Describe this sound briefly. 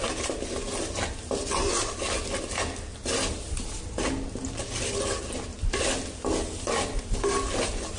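Wooden spatula stirring and scraping a thick ground onion and dry-coconut masala paste around a clay pot as it fries in hot oil, with a faint sizzle.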